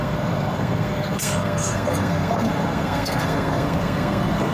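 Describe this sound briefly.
Sany SR150C crawler-mounted rotary drilling rig travelling on its steel tracks: diesel engine running steadily with its pitch shifting, and frequent clanks and knocks from the track links.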